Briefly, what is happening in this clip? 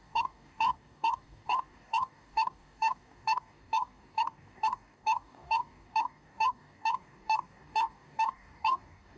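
White-breasted waterhen calling.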